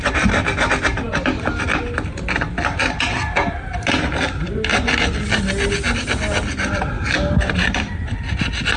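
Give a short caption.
A flat metal blade scraping caked oily grime off the cast-iron block and oil pan rail of a Ford 302 V8, in many short, irregular strokes.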